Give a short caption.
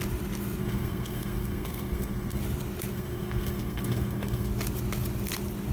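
Electric fan humming steadily.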